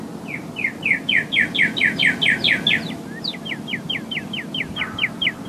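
A songbird singing faintly: a run of short, repeated down-slurred notes, about four or five a second, swelling in loudness, then after a brief break a second, softer run of similar notes.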